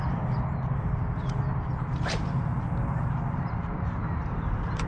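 A fishing rod swishing once through the air in a cast about two seconds in, over a steady low outdoor rumble; a sharp tick near the end.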